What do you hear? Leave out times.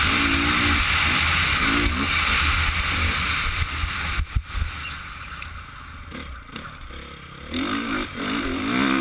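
Honda motocross bike's engine heard onboard while riding, the revs climbing and dropping again and again as the throttle is opened and closed through the track's straights and turns, over a steady rushing hiss.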